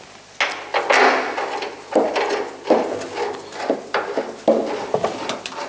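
Metal clicks and knocks from fitting a bolt and washer into the steering arm of a 1971 Ski-Doo Elan snowmobile. A sharp knock at the start and another about a second in are followed by lighter irregular taps.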